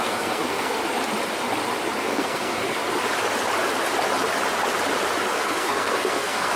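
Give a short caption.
Shallow rocky stream trickling and babbling steadily.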